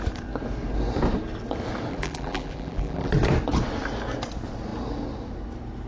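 Light clicks and taps of plastic trading-card holders being handled and set down on a tabletop, with a louder knock about three and a half seconds in.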